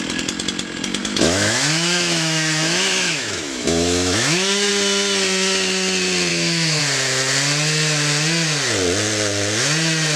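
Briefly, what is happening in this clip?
Stihl MS661 two-stroke chainsaw idling with an even pulse.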